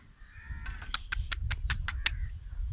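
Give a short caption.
Crows cawing in rough, repeated calls.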